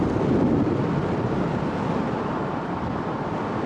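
Steady rush of wind buffeting the microphone at the open window of a moving car, mixed with road noise.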